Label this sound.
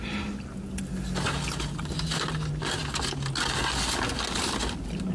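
eating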